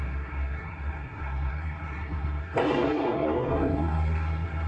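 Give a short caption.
Approaching diesel freight locomotives, including Southern Pacific units, sounding their air horn.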